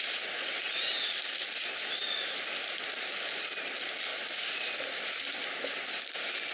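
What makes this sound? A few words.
leaf litter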